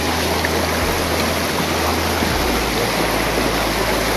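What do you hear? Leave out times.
Shallow rocky forest stream rushing and splashing over and between boulders, a steady, even water sound.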